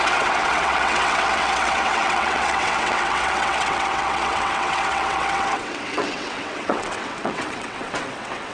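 Class 42 Warship diesel-hydraulic locomotive D821 with its engines running, a loud steady drone with a constant high whine over a low hum. About five and a half seconds in it cuts to riding in a train, quieter, with the wheels clicking sharply and irregularly over the rail joints.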